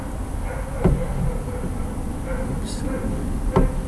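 Two sharp knocks, about a second in and again near the end, over a steady background hum: handling noise from an end-blown flute held and moved close to the microphone.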